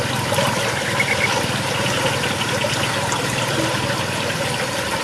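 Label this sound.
nestling birds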